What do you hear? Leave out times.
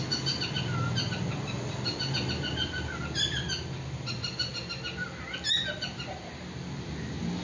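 Cockatiels chirping in quick runs of repeated notes, coming in bursts with short pauses between them, with a few sharp clicks among the calls.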